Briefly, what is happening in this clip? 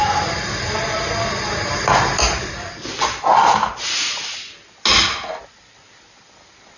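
Metal ladle working a pot of thick tomato soup: soft liquid sloshing and dripping, with a few sharp clinks of the ladle against the pot.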